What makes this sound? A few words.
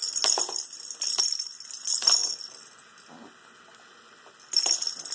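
baby rattle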